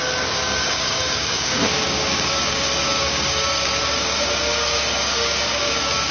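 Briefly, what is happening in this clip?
Clamshell pipe-cutting and beveling machine cutting a 52-inch steel pile, its hose-fed air motor giving a steady loud hiss with a faint steady whine.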